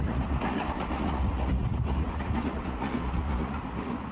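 Steam-hauled train running past, a steady rumble of the locomotive and its carriages on the track.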